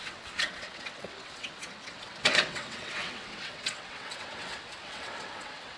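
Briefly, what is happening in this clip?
Steady rain with scattered drips, over small clicks and rustles of a thermometer probe and its wire being handled at an open charcoal smoker.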